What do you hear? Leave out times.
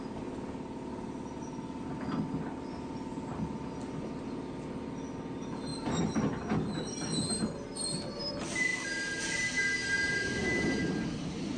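An ex-Keio Inokashira Line electric train on the Jōmō Electric Railway, heard from inside the car: a steady motor and gear hum with wheel clicks over rail joints, and a whine that falls as the train slows.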